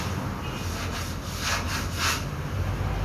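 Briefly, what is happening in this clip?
A rag rubbing and being handled close by.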